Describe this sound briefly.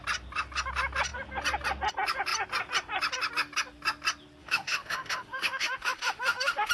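Green junglefowl calls used as a hunting lure: a dense, rapid train of overlapping calls that keeps going without a break.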